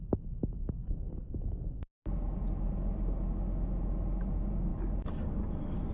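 Steady low hum and rumble inside a car cabin, with a few faint clicks. The sound drops out for a moment about two seconds in and returns fuller, with a sharper click about five seconds in.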